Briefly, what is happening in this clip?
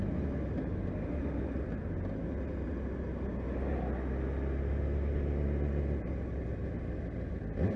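Honda CBR600RR inline-four sport-bike engine running under way.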